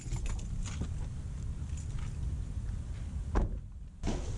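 Low rumble of a moving car, with several clicks and knocks. A thump about three and a half seconds in is followed by a brief near-silent gap and another thump.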